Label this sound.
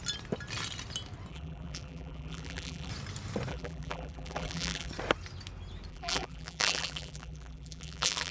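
charcoal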